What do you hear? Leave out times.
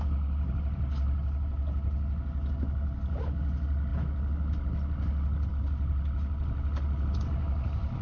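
Mercury 125 outboard motor running steadily at trolling speed, a low drone with faint steady tones above it, and scattered light knocks and clicks on the boat.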